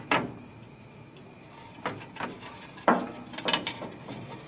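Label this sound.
ratchet wrench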